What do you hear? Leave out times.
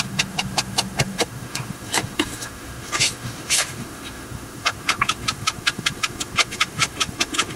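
Ink blending tool with a foam pad dabbed rapidly on the edges of a paper pocket, applying distress ink.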